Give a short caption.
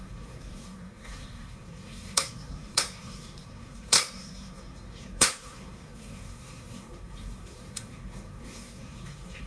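Sharp metallic clinks from an Allen key and chainring bolts being worked loose on a bicycle crank spider and chainring: about six separate clinks, a few ringing briefly, over a steady low hum.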